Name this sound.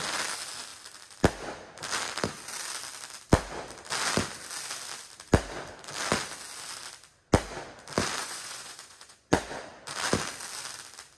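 fireworks cake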